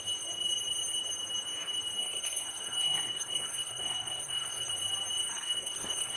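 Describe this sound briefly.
A steady, high-pitched whistling tone held unchanged, with a few faint taps beneath it.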